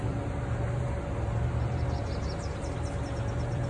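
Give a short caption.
Honeybees humming in a steady drone.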